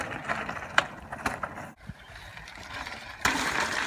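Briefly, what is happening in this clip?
Mountain bike tyres rolling over loose gravel, a crunching hiss with sharp clicks and rattles, loudest as the bike passes.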